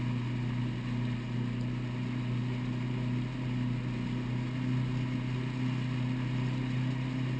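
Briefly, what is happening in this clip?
Jet ski engine running steadily at low, slow-cruising speed, a constant low drone heard from the handlebars.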